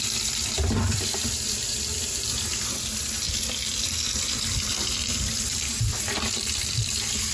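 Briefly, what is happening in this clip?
Hot water running from a faucet into a sink onto a chunk of ice, a steady rush of splashing water.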